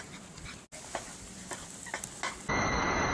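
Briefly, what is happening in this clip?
A litter of young puppies yipping and whimpering in short, high, wavering calls over a steady hiss.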